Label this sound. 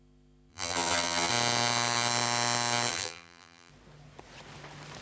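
tattoo machine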